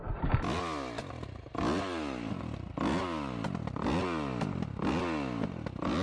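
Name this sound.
motorcycle engine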